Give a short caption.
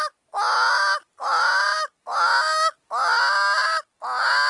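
A woman imitating chickens with her voice.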